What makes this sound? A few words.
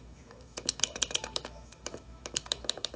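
device buttons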